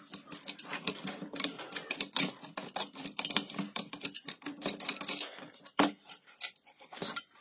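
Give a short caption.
Workbench handling noises from an inverter welding machine being worked on: a run of clicks, taps and light clatter of its metal case, screws, tools and circuit board, with a faint low hum that comes and goes.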